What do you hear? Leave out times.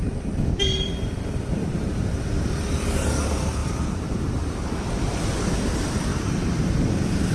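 Small motorbike engine running while riding, with wind rushing over the microphone.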